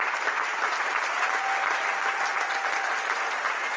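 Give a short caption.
Theatre audience applauding steadily, a dense patter of many hands clapping, with a few voices calling out over it now and then.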